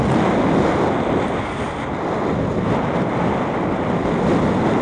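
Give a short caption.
Wind rush on the microphone of a camera riding a mountain bike downhill fast on a dirt trail, mixed with the rumble of tyres and bike over the ground. It is loud and swells and eases with speed.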